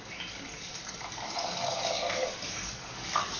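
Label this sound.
water tap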